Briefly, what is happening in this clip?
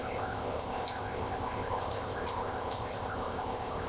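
Night woodland ambience: a steady low hum with about a dozen short, high chirps scattered irregularly over it. No howl is heard.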